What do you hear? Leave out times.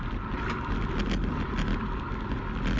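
Steady rush of wind buffeting a bike-mounted camera's microphone and tyre noise from a road bike at about 40 km/h, with a few brief knocks.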